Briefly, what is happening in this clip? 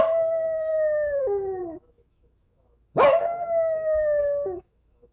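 Small dog howling.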